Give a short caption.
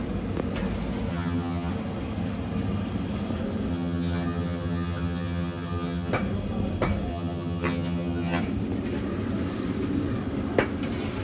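Kachoris deep-frying in a large iron wok of hot oil, a steady sizzle, with scattered sharp clinks of a metal slotted spoon against the pan as they are stirred.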